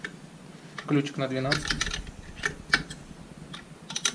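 Hand wrench tightening a nut on the back of a car alternator: a handful of sharp, scattered metal clicks and ticks.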